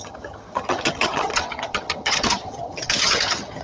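A paper envelope being handled and opened, with folded paper entry slips tipped into a hat: a quick, irregular run of paper rustles and crackles, thickest near the end.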